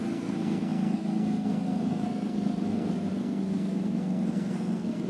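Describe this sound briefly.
Car engine running while driving, heard from inside the cabin, its pitch drifting slowly up and down with road speed.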